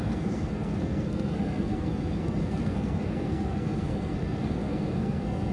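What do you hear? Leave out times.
Steady engine and airflow noise heard inside the cabin of an easyJet jet airliner on final approach: a constant low rumble with a faint steady hum above it.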